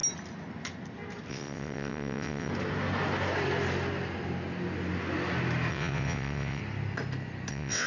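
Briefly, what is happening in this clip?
Metal tool clinks and workshop noise as a motorcycle engine is taken apart.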